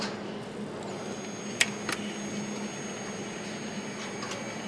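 Steady factory machinery hum on a motorcycle production line, with two sharp clicks about one and a half seconds in and a faint high whine through most of it.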